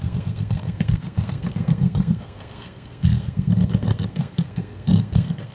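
Dog licking a newborn kitten: quick, wet, repeated licks in two bouts, with a short pause about two and a half seconds in.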